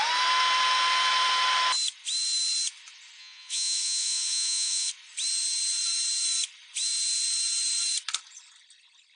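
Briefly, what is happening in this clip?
Cordless drill running in five short bursts, its motor whine rising as it spins up each time, as it drills out the motor-mount holes in an epoxy-repaired carbon fibre drone arm. Light clicks and taps of handling the frame follow.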